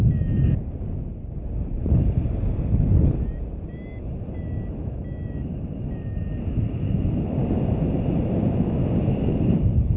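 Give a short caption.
Wind buffeting a harness-mounted camera's microphone in paraglider flight, a loud, uneven low rumble.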